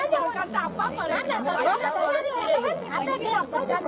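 Several women talking over one another, their voices overlapping.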